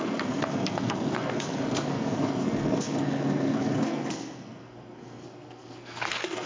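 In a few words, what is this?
perforating machine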